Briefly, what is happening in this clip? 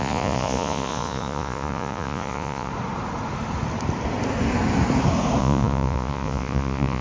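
Road traffic at an intersection.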